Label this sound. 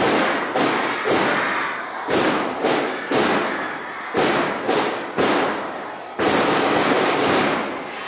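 thuds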